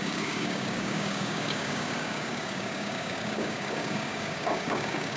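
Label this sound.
car engine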